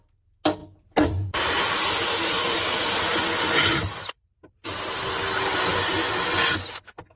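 Two quick hammer taps on a centre punch, then a cordless drill boring through aluminium sheet. The drill runs three times for a few seconds each with a steady whine, stopping briefly between runs.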